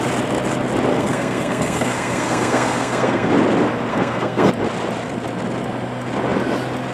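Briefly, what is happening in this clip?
Motorbike riding at a steady cruising speed: the engine runs with an even, unchanging hum under road and rushing-air noise.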